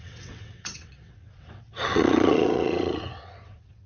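A light click of glass about a second in, then a man's low, drawn-out wordless groan lasting about a second and a half.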